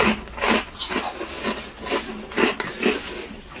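Chewing crunchy baked cheese snacks, Mini Cheddars biscuits and cheese sticks: a run of short, irregular dry crunches, a few a second.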